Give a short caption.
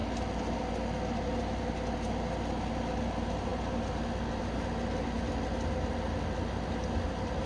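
Steady machine hum with a few faint pings of the first light raindrops.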